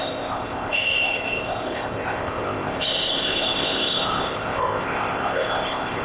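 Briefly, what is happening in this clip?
Busy road traffic with several short vehicle horn honks, over indistinct voices.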